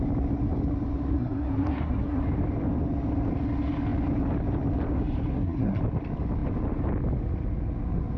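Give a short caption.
Crab fishing boat's engine running steadily with a constant hum, under a broad rush of wind and water noise.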